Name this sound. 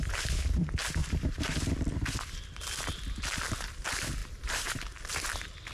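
footsteps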